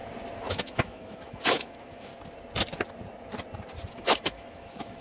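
Wide masking tape being unrolled off the roll and pressed down onto a painted wooden chest: a handful of short, faint rasps, irregularly spaced.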